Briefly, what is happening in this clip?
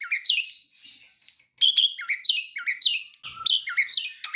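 Javan myna singing vigorously: phrases of quick, repeated down-slurred whistled notes broken by short pauses.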